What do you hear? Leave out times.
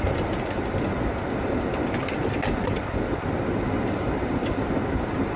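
Steady road and engine noise inside a moving SUV's cabin.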